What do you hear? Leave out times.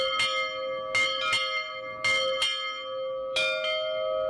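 The bells of a small village church, hung in an open brick bell gable, ringing in quick repeated strokes over a steady hum.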